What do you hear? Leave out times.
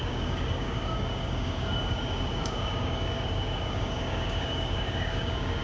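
Steady rushing and low rumble of a truck-stop diesel pump fuelling a semi truck's tank, with a constant high-pitched whine.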